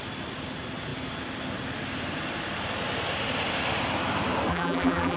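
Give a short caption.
A motor vehicle passing by.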